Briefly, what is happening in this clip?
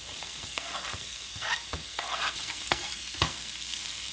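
Diced onion sizzling in hot olive oil in a nonstick frying pan as it is tipped in and stirred with a slotted spatula. There is a steady hiss.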